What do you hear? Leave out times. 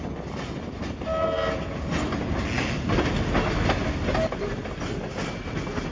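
Freight train rolling slowly past close by: the cars' wheels clicking and clanking over the rail joints, with a low rumble from the diesel locomotives that swells and fades.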